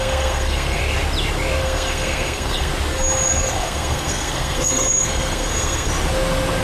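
THN/NKF diesel railcar running slowly toward the platform, a low steady rumble, with high bird chirps and whistles about halfway through.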